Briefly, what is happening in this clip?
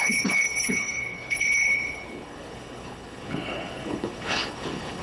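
A small bell ringing.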